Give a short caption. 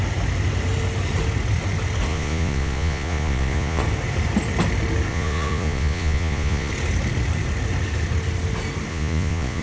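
Passenger train running along the line, heard from a carriage window: a steady low rumble of wheels and diesel locomotive.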